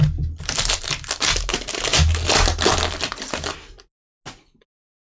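Foil wrapper of a football trading-card pack crinkling and tearing as it is ripped open and pulled off the cards. The rapid crackling lasts about four seconds, then comes one short crinkle.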